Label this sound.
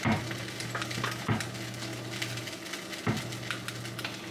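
contact grill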